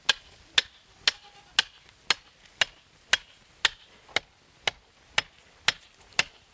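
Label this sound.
tool blows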